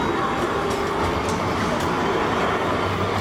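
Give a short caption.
Bombardier Flexity Swift tram rolling past on street track: a steady rumble of steel wheels on the rails, with a faint whine and light clicks.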